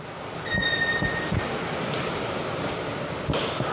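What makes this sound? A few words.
footsteps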